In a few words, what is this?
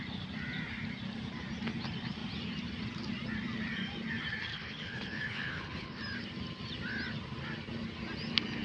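animal calls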